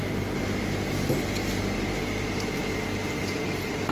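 Steady hum of a shop's refrigerated glass-door display fridges, with a soft knock about a second in and a sharper click near the end.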